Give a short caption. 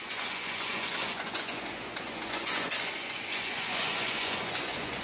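Automatic noodle packing machine running.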